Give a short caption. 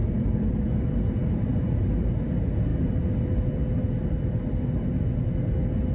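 Airliner cabin noise on approach: the turbofan engines and rushing airflow make a loud, steady noise, with a faint steady hum running through it.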